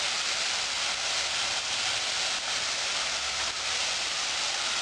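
Masala paste with spice powders frying in hot oil in a steel pot, a steady sizzle as it is stirred with a spoon.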